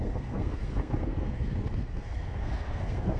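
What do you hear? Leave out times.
Wind buffeting the microphone of a camera on a moving fixed-gear bicycle: a steady, loud low rumble, with road noise and frequent small clicks and rattles from the bike.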